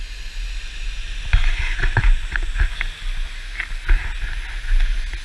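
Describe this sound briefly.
Steady rushing of a waterfall below.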